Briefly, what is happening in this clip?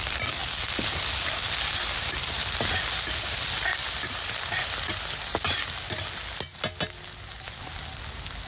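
Mustard oil frying in an iron kadai.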